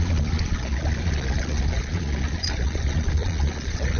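Wind buffeting the microphone, an uneven low rumble, ahead of an approaching storm. A few faint, short high clicks sound over it.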